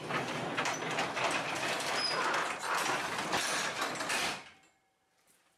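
Sectional overhead garage door pulled down by hand, its rollers rattling and rumbling along the metal tracks for about four and a half seconds, then stopping suddenly as the door shuts.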